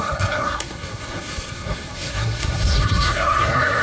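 Pungsan puppies play-fighting: a short high whine at the start and a longer, steadier whine near the end, over soft scuffling thumps.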